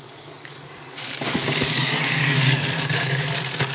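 Thick freezer frost being scraped: a rough, crunching scrape that starts about a second in and lasts close to three seconds. A steady low hum from the running freezer lies under it.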